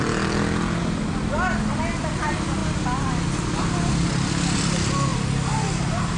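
A motor vehicle engine running steadily, with people talking in the background.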